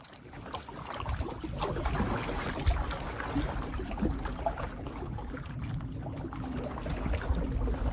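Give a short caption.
Small waves lapping and trickling against the rocky shoreline, faint and steady, with scattered light clicks.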